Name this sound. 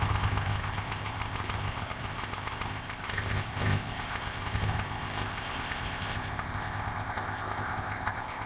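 tractor engine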